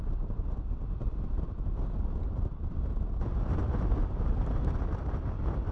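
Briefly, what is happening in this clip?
Wind buffeting the microphone at the open window of a moving passenger train, over the train's low running rumble on the rails.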